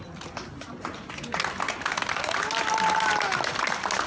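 Audience clapping, starting about one and a half seconds in and growing louder.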